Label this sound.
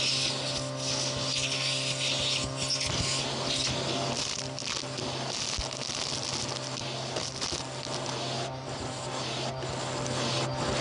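debris pile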